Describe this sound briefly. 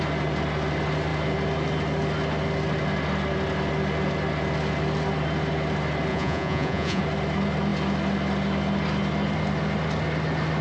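Kubota compact tractor's diesel engine running steadily under load, driving a rotary brush cutter.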